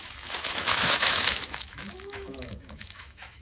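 Paper wrapping on a gift package crinkling as it is handled close to the microphone, loudest about half a second in. It is followed by a fainter, short voice-like sound.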